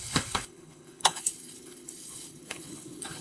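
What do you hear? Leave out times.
Several light clicks and taps of a utensil against the flat-top of an electric griddle, over a faint sizzle of raw sausages just set down on the hot surface.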